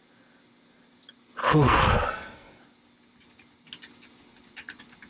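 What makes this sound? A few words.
sigh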